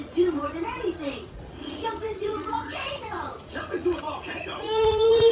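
A young child's voice babbling without clear words, then one long, steady, high cry held for about a second near the end.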